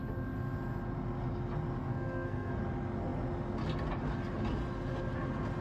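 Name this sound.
track loader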